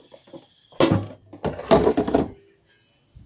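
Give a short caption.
Household things being handled and moved during tidying.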